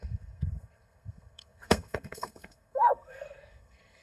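A thrown stone striking plastic drink bottles on the ground: one sharp crack about two seconds in, with a brief clatter after it. About a second later comes a short yelp that rises and falls.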